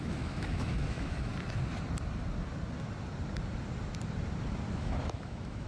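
Strong wind buffeting the microphone over heavy surf breaking on the shore, a steady rumbling noise with a few faint clicks.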